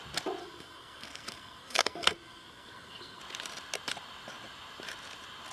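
Small scissors snipping through a paper template and folded cardstock: several short separate snips, the loudest a quick pair about one and a half seconds in and another near the end.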